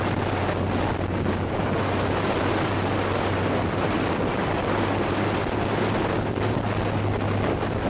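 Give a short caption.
Heavy wind rush on the microphone of a moving motorcycle, over the steady low hum of the Kawasaki Z1000's inline-four engine, its pitch rising and falling a little through the bends.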